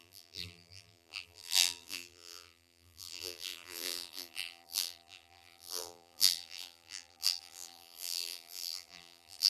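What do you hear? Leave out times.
Two people eating rice and fish curry by hand close to the microphone: a run of short wet smacks and clicks from chewing, lips and fingers working the food on ceramic plates, over a faint steady hum.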